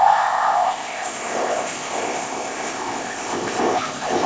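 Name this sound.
pressure washer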